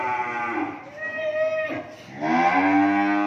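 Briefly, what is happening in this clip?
Beef cattle mooing.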